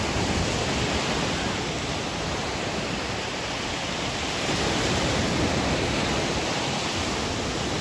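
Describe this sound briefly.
Lake Michigan surf breaking and washing up on a sandy beach.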